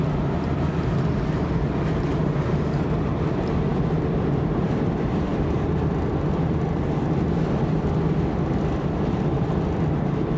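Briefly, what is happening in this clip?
Steady engine drone and tyre road noise inside a moving car's cabin, a low hum that holds even throughout.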